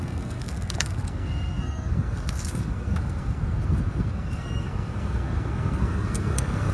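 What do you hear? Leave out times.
A large knife cutting into the husk of toddy palm fruit, heard as scattered sharp clicks and chops. Under it runs a steady low rumble of street traffic that swells a few times.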